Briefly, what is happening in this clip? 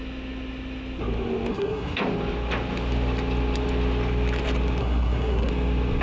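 Flatbed tow truck running.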